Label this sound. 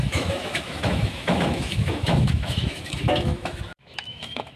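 potato peeling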